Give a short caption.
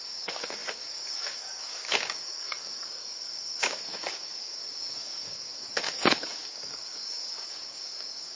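Insects trilling in a steady high-pitched chorus.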